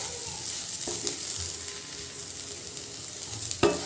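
Wooden spatula stirring and scraping a dry moong dal filling in a nonstick kadhai while it fries with a steady soft sizzle, the chilli and turmeric powder being roasted into it. A brief louder sound comes near the end.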